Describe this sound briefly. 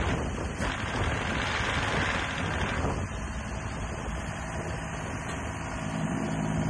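Takeuchi TB228 mini excavator's engine and hydraulics running as the arm and bucket move, with hissing swells of hydraulic noise.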